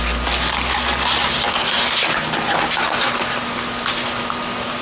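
Paper instruction booklet being handled: faint rustling and light taps of pages and packaging, busiest for the first three seconds, then two small clicks near the end.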